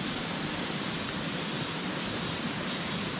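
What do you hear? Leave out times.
River water rushing steadily over stones, an even, unbroken hiss.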